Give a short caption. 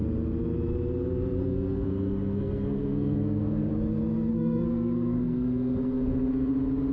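Triumph Speed Triple motorcycle's inline three-cylinder engine running under load.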